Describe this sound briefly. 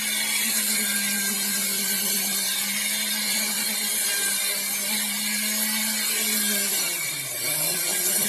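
Electric concrete needle vibrator running with a steady motor whine.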